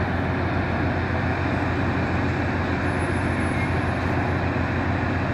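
Mount Washington Cog Railway locomotive running as it moves its passenger coach slowly along the rack track: a steady low engine drone.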